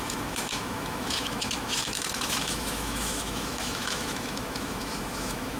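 Handling of a spiral-bound paper sketchbook: two quick clicks about half a second in, then a short spell of paper crackling and rustling as a page is taken and turned over.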